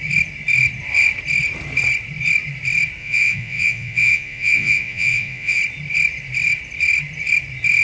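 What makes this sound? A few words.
cricket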